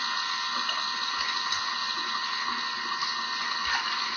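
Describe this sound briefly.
Thermomix TM6 motor running steadily at speed 3.5, mixing the macaron cream filling: an even whir with a steady hum-like tone.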